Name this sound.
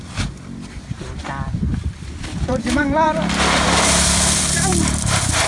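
gravel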